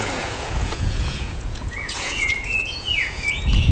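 Birds chirping with short high calls about two seconds in, over a low rumble. Near the end a heavy dull thump as the large frozen ice cream block is set down upright on the wooden table.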